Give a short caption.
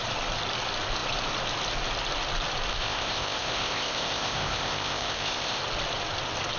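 Waterfall splashing and rushing steadily.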